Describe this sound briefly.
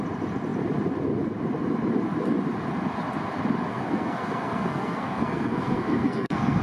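Steady low rumble of a light armoured vehicle's diesel engine running at idle.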